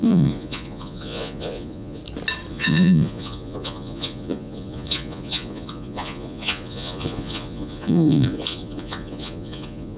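A person eating a seafood boil in sauce close to the microphone: chewing and lip-smacking clicks scattered throughout, with short voiced hums near the start, about three seconds in, and about eight seconds in.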